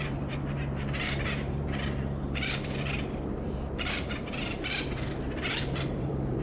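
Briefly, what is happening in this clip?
Acorn woodpeckers calling.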